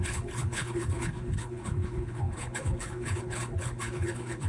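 Repeated scraping or rasping strokes, several a second, like filing or sawing, over a steady low hum.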